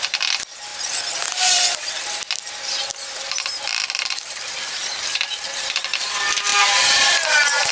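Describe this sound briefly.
Cloth rubbing hard on the glass of a CRT picture tube around the anode cap as it is wiped clean with petrol, giving scraping, clicking handling noise with a few brief squeaks.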